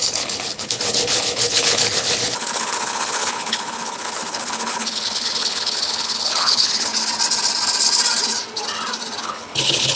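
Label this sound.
hammer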